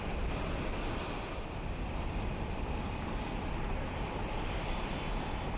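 Jet airliner engines running, a loud steady rumble with a hiss above it.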